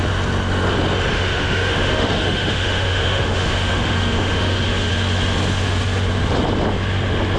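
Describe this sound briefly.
Honda Dio scooter's single-cylinder engine running steadily under way, with wind buffeting the microphone throughout.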